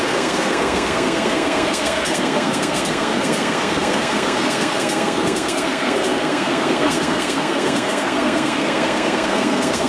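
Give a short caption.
Miniature railway train running along its track, heard from aboard: a steady rumble of wheels on rails, with runs of light clicks as the wheels pass over the rail joints.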